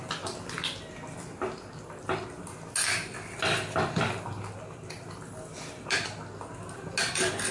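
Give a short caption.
Metal spoon stirring and scraping chicken and poppy-seed paste in a pressure cooker, with scattered clinks and knocks of metal on metal.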